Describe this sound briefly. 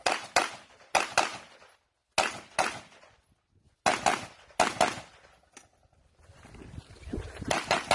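Gunfire from a shooter running a match stage.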